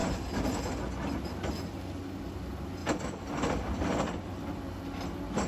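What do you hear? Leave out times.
Diesel engines of a Komatsu D85EX crawler dozer and a tracked excavator working a rocky cut. A steady engine drone runs under frequent clanks and squeals of steel tracks and rock.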